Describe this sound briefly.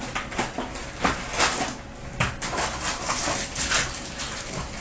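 Trading card packs and a cardboard hobby box being handled and torn open, with wrappers crinkling and cards flicked and shuffled in hand: an irregular run of rustles, crinkles and small taps that comes in bunches.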